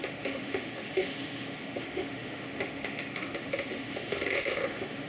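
A 16-detent rotary encoder turned by hand through a plastic pen-lid knob, its detents giving a quick run of faint, irregular clicks that are busiest a little before the end. Each click is one step of the encoder's count.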